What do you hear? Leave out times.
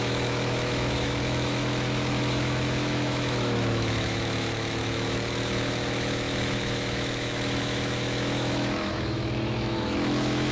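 A vehicle engine running steadily, its pitch dipping briefly a couple of times.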